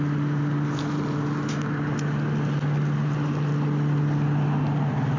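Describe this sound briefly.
A steady low hum, two tones one above the other, over a wash of noise.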